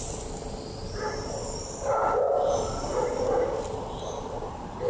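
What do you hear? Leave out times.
Red-hot metal ball sizzling as it melts down through a stack of foam kitchen sponges: short, separate bursts of hiss with quieter stretches between them.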